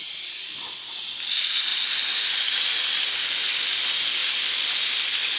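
Water gushing from a railway water column and splashing onto the ground beside the track. It starts suddenly about one and a half seconds in as a steady loud rush.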